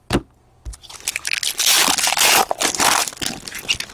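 Foil wrapper of an O-Pee-Chee Platinum hockey card pack being torn open and crinkled by hand, loudest about one and a half seconds in. A single sharp click comes just before it.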